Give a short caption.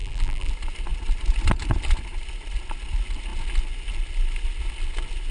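Mountain bike rolling over a gravel dirt road, heard from a handlebar-mounted camera: a steady low rumble of tyres and wind on the microphone, with a few sharp knocks and rattles from bumps.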